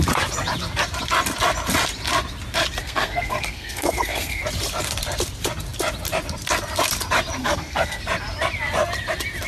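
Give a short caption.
A dog panting hard while it jumps up against a tree trunk, with scattered short clicks and scrapes throughout.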